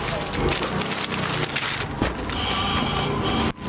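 Crinkling and rustling of plastic packaging as a plastic-wrapped ladies' suit is pulled from a stack and handled, a dense run of crackles that drops out briefly just before the end.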